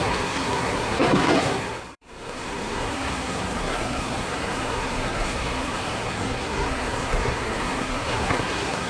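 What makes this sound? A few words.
excavator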